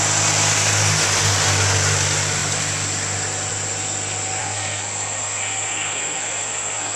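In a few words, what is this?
motorcycle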